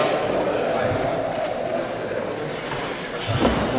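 Gym background sound of indistinct voices, with a sharp knock at the start and a heavier thud about three and a half seconds in.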